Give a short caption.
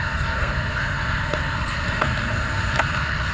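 A large flock of snow geese in flight, hundreds of birds honking at once in a dense, continuous chorus. A few sharp clicks cut through it.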